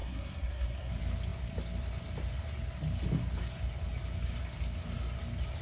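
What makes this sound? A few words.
water splashing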